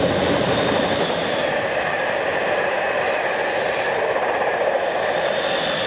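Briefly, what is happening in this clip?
Trains passing on an electric mainline.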